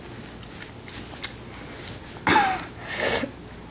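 A short human vocal sound about two and a half seconds in: a sudden voiced note falling in pitch, followed by a breathy hiss.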